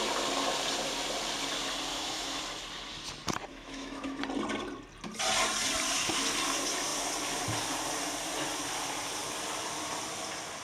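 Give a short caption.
Commercial toilet with a flushometer valve flushing.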